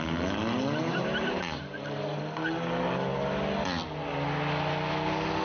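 Car engine at full-throttle acceleration in a street race, its pitch climbing through the gears. A short crack marks each upshift, about a second in and again about three and a half seconds in.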